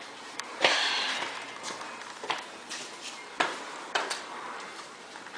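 Footsteps: a series of irregular knocks and thuds, roughly one a second, as someone walks indoors.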